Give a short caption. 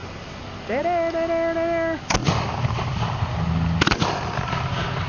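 Fireworks going off in quick succession: sharp bangs, pops and crackles from aerial shells and cakes, with launch thumps between the bursts.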